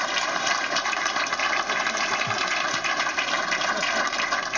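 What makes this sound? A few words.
applause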